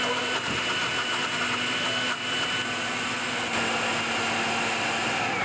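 Stainless-steel blender motor running steadily under load as it blends frozen bananas and apple juice into a smoothie. It is switched off just before the end, its pitch falling as it winds down.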